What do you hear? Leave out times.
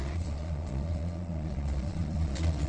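Inside a Yutong electric bus on the move.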